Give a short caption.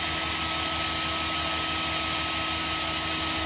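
Cordless drill spinning a stepper motor that is being used as a generator, delivering current into an ammeter.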